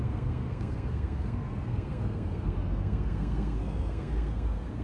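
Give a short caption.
City street traffic noise.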